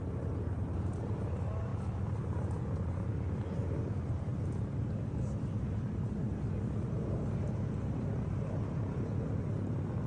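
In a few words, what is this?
aircraft engine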